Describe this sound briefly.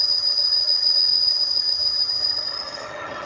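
A manual metal lathe cutting a steel workpiece, the cutting tool giving a steady high-pitched squeal over the lower whine of the running lathe.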